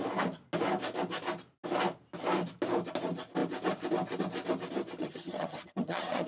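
Plastic paste scraper scraping rehydrated chalk paste off a non-porous chalkboard surface, in a run of short strokes with brief pauses and a longer stretch of steady scraping in the middle.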